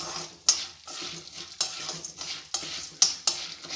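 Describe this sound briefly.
A spoon stirring raw popcorn kernels around a kadhai in hot oil.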